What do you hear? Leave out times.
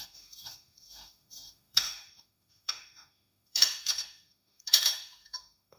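Ceramic spoon clinking and scraping against a ceramic bowl while okra pieces are mixed into chickpea flour.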